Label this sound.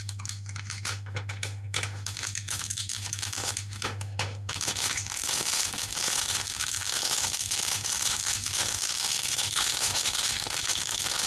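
handling noise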